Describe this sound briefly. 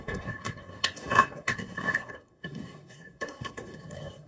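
Homemade metal chestnut-roasting pan clattering and clinking on the metal ring of a fire pit, a busy run of knocks with short metallic rings.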